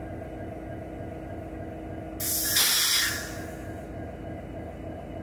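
A sudden loud burst of compressed air hissing from an SD70M-2 diesel locomotive as it rolls slowly past, lasting about a second and then fading. Underneath runs the steady rumble of the locomotive's engine and the moving train.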